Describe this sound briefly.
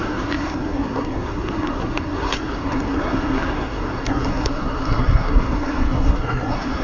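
Rusty metal finds being pulled off a neodymium fishing magnet and handled on a stone bridge parapet: a few sharp clicks and scrapes over a steady rushing background.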